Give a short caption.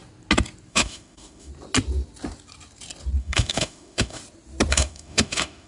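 A digging stick, a metal blade bound to a wooden pole, jabbing and prying into dry, stony earth around a wild tuber.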